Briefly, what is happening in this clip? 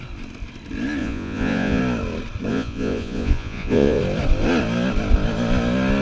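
KTM EXC enduro motorcycle engine being ridden hard off-road, revving up and dropping back over and over, with frequent knocks and rattles from the bike on rough ground.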